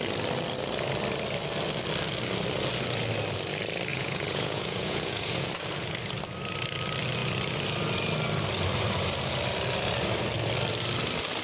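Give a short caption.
Several racing riding lawn mowers' small engines running hard together, their pitch rising and falling as they speed up, slow for the turns and pass by.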